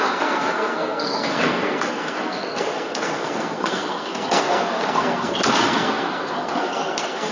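Large sports-hall ambience: scattered sharp knocks and thuds that echo in the hall, the loudest about four and a half and five and a half seconds in, over a steady murmur of background voices.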